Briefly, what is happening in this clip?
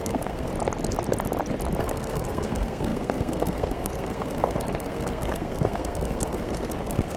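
Soft slime being squeezed and stretched by hands: a continuous stream of small wet clicks and pops.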